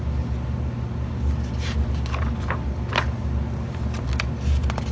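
Journal pages being turned by hand: a few soft paper rustles and faint ticks over a steady low hum.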